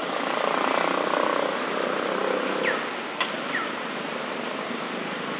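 Steady outdoor rushing noise that swells for the first three seconds, with a sharp click and a few brief, high, falling chirps around the middle.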